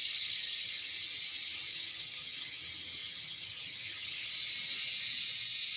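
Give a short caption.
Loud, high-pitched insect chorus with a fast pulsing trill, swelling louder and fading back in slow waves.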